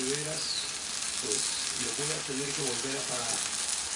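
Pupusas frying on a hot flat griddle: a steady sizzling hiss.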